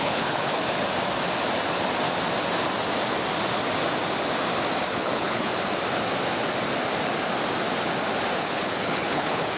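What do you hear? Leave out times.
Waterfall and the rapids below it rushing, a steady, even roar of falling and churning water with no breaks.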